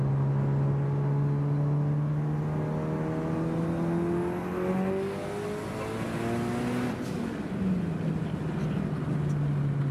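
Turbocharged four-cylinder engine of a 700-horsepower Mitsubishi Lancer Evolution heard from inside the cabin, pulling hard with its pitch climbing. About six and a half seconds in there is a short burst of noise, after which the pitch drops and the engine runs on steadily.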